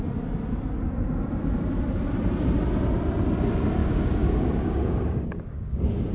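Hot-air balloon propane burner firing in one long, steady blast that stops about five and a half seconds in.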